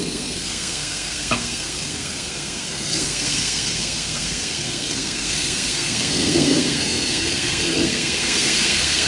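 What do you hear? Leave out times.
Raw chicken pieces being put by hand into hot coconut oil and roasted spice masala in a metal wok, sizzling.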